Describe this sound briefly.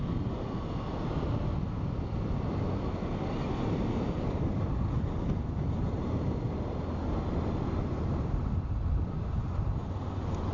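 Honda CBR500R's two-cylinder engine running under way, mixed with a heavy rush of wind noise.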